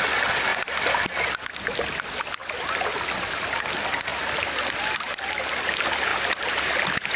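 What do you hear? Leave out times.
Heavy rain hitting a shallow river, a dense steady hiss of drops with many small splashes, along with water splashing around a small RC truck wading through it.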